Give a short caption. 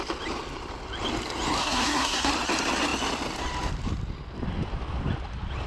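FTX Ramraider 1/10 brushless RC monster truck driving, its tyres rushing over the ground as the motor is worked on and off the throttle.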